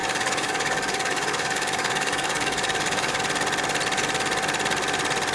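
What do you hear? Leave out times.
Super 8mm film projector running.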